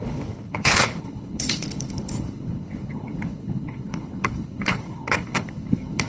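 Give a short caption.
Irregular sharp plastic clicks and knocks from a computer keyboard's plastic key frame being handled while keycaps are pushed out from underneath with a thin tool. There are about eight clicks.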